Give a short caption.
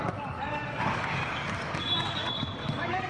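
A basketball game in a large gym: a ball bouncing on the hardwood floor amid spectators' and players' voices echoing in the hall.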